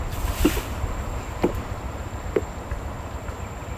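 Small wooden boat on the water: three short knocks against the hull about a second apart, over a steady low rumble, with a short hiss about half a second in.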